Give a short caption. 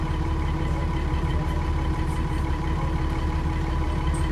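Dennis Trident 2 double-decker bus's diesel engine, heard from inside the passenger saloon.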